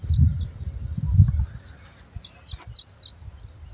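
Small birds chirping, many short high calls repeating throughout, faint. A low rumble of wind or handling on the microphone in the first second and a half.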